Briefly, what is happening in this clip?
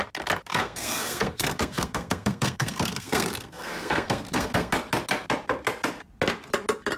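Makeup containers (glass foundation bottles, plastic caps, sticks and compacts) clicking and clacking as they are picked up and set into clear plastic organizer bins.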